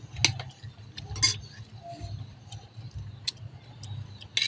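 Metal spoons clinking and scraping against ceramic bowls and plates, a handful of sharp, irregularly spaced clinks over a low steady hum.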